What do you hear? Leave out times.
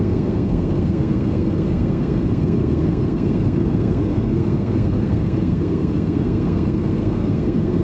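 Steady cabin roar of a Boeing 737-800 on final approach, heard from inside the cabin over the wing: engine and airflow noise as an even low rumble that holds its level throughout.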